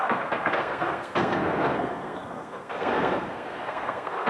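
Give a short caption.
Machine-gun fire in combat: a steady din of gunfire.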